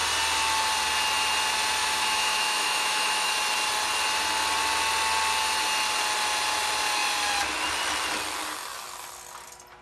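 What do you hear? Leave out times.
Handheld electric drill with a 3/8-inch bit running steadily as it bores the entrance hole in a small turned wooden birdhouse ornament.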